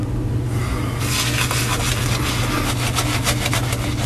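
Shaving brush scrubbing lather onto a bare scalp: a quick run of scratchy strokes starting about a second in, over a steady low hum.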